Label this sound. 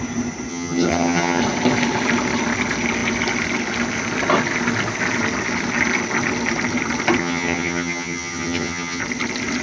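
simmering curry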